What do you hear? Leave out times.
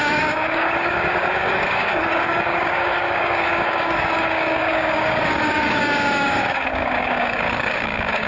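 Suzuki GSX-R750 sport bike's inline-four engine at speed, heard from its onboard camera under heavy wind rush.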